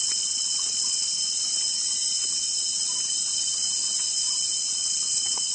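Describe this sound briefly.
Steady, high-pitched drone of a rainforest insect chorus, unbroken and even in level.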